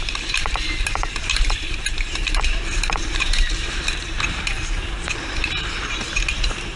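Long-track speed skates on ice: sharp clicks at irregular spacing, a few with a short metallic ring, as the clap skate blades snap back against their heels with each stride. Underneath is a low rumble of wind on the microphone.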